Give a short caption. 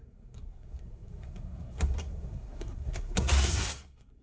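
Cordless power driver with a socket running in the bolts of a manual transmission case, over a dozen short bursts with pauses between them as each bolt is driven down.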